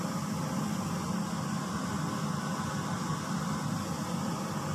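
A steady mechanical hum with a hiss over it, unchanging in level and pitch.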